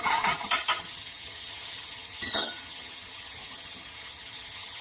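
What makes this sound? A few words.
frying pan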